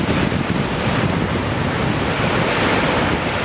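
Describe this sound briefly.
Small sea waves breaking and washing up the beach, with wind rushing over the microphone.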